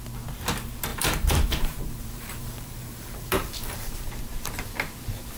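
A series of sharp knocks and clicks, the loudest a quick cluster about one and a half seconds in, with another single knock past the middle.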